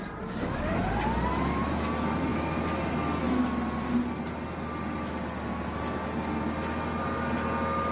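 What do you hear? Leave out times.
Diesel engine of heavy earthmoving machinery running.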